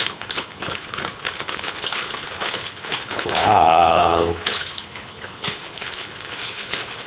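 Plastic packaging bags crinkling and rustling as they are handled and pulled open, with a short crackle of clicks. About three and a half seconds in, a man's voice hums briefly.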